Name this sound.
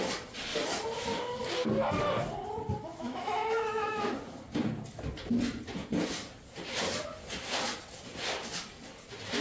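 livestock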